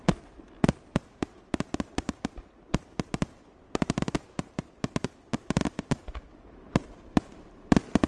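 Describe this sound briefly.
Aerial firework shells bursting in the sky: sharp bangs in irregular volleys.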